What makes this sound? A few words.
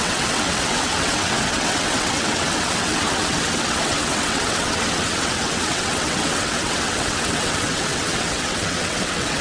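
water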